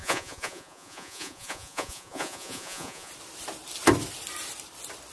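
Dried cymbidium orchid roots and pseudobulbs rustling and crackling as they are pulled apart by hand, with scattered short snaps and the sharpest one about four seconds in.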